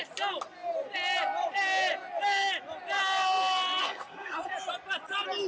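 Men shouting loudly over an arena crowd: a string of short yells, then one long held shout a little past the middle, the kind of shouted corner instructions heard at a grappling match.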